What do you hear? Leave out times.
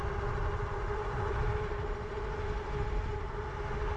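Electric motor of a Megawheels EB01 fat-tire e-bike whining under full throttle.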